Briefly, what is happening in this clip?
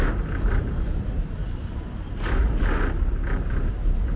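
Road traffic driving across a bridge's open steel grid deck: a steady low rumble, with the tyre hiss swelling and fading as each car passes, several times.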